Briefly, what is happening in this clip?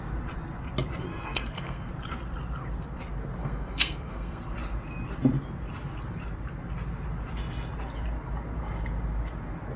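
A metal spoon clinking now and then against a ceramic bowl as cereal in milk is scooped, with chewing between the clinks.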